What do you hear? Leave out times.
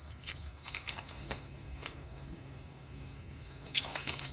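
Steady, high-pitched chorus of insects, with a few scattered light clicks.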